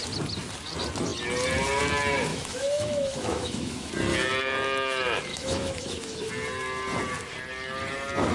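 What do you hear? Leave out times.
Cattle mooing, about five drawn-out calls one after another.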